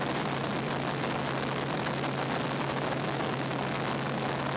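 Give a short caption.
Helicopter in low, level flight, heard from inside the cabin: a loud, steady rush of engine and rotor noise over a constant low hum.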